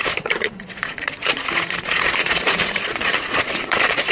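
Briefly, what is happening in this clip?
Newspaper wrapping being pulled open and crumpled by hand, an irregular run of rustles with sharp crackles.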